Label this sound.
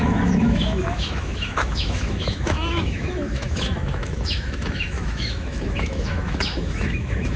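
rooster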